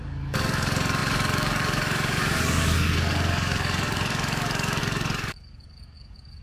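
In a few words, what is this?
motor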